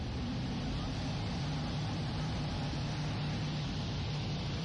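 Thames Clipper passenger catamaran under way: its engines drone steadily, with a constant rush of water and wind.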